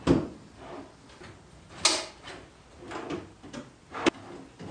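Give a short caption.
Drawers being slid in and out of a melamine tool chest on metal drawer slides. It is a string of irregular short sliding runs, each ending in a knock as a drawer shuts.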